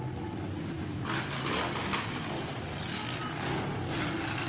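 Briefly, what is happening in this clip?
Loud street traffic: a queue of cars with engines running, a steady rumble and hiss of road noise.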